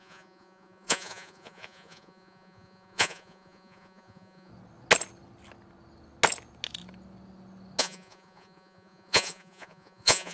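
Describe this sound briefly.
A ceramic teacup being smashed.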